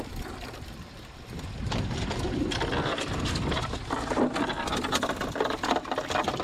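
Wind buffeting the microphone and sea noise aboard a small fishing boat, with scattered knocks and slaps as live bait fish are handled on the deck and in the bait tank.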